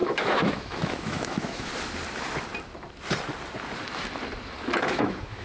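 Rustling of rain-jacket fabric and dry grass as a person moves through the brush, in a few louder brushing bursts, the loudest about four and a half seconds in, with one sharp tick about a second in.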